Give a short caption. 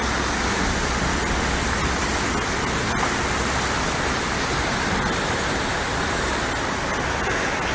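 Muddy flash-flood water rushing down a wadi channel: a steady, loud rush of turbulent water.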